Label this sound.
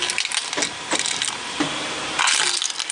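plastic crushing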